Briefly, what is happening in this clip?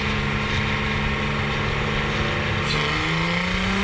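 Formula Yas 3000 single-seater race car engine running hard and steadily at speed.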